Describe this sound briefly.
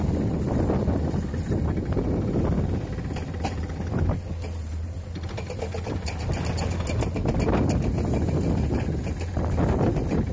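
Wind buffeting the microphone over the steady low running of heavy diesel equipment: an excavator loading rock into a dump truck, with dump trucks working the road bed.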